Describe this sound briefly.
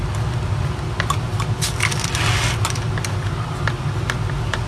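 Small plastic clicks and rattles as a spring holder is handled and fitted into a Dyson DC40 vacuum's ball assembly.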